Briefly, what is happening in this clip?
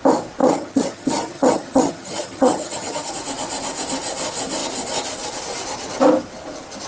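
Fine #0000 steel wool rubbed over the old wooden handle of a hand saw, scrubbing off surface grime.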